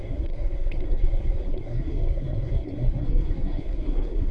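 Muffled, steady low rumble of moving river water, heard by a camera underwater, with a few faint ticks.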